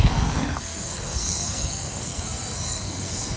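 Outdoor ambience picked up by a handheld phone: a knock from handling just at the start, then a steady low rumble of wind on the microphone under a faint, steady high-pitched buzz.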